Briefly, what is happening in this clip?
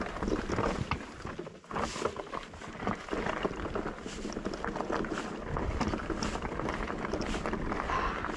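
E-mountain bike ridden over a rough trail.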